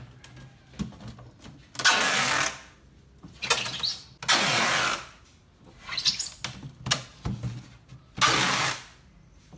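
Packaging tape being pulled off the roll in a series of rips as it is wound around a styrofoam box. There are three long pulls of about a second each and several shorter ones between.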